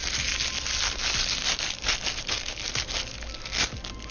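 Clear plastic wrapping crinkling and crackling in the hands as it is pulled off a gold-coloured metal spoon, with a few sharper crackles among the rustling.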